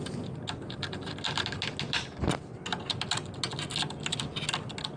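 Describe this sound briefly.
Small screws being set and driven with a precision screwdriver into the plastic bottom frame of an HP 200 Pro G4 all-in-one PC.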